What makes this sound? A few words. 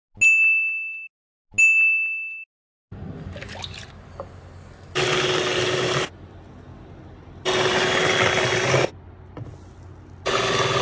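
hand mixer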